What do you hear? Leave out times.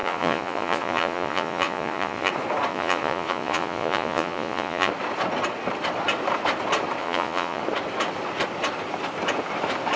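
Class 05 diesel shunter D2565 on the move: a steady run of wheel clicks over the rail joints under the engine's running noise.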